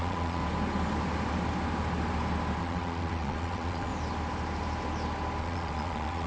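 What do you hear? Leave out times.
Diesel engines of Krupp railway cranes running steadily under load while lifting a derailed S-Bahn car.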